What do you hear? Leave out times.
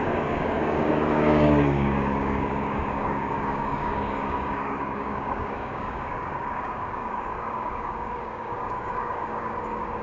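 Urban road traffic heard from a moving bicycle: cars and trucks running past.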